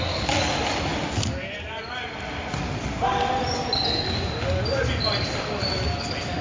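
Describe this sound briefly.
Players' voices calling out loud and echoing in a large sports hall, with running footfalls and short high squeaks of trainers on the wooden court during play.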